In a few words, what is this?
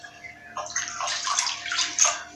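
water splashing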